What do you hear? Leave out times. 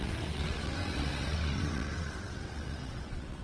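City road traffic: cars passing with a steady low rumble.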